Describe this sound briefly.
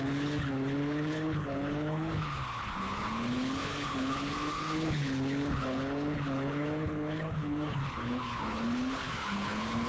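BMW E36 3 Series spinning its rear tyres in continuous donuts.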